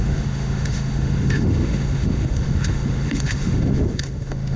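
Screwdriver prying at a stainless steel deck bracket that has been ground through: a few sharp metallic clicks and scrapes, over a steady low hum.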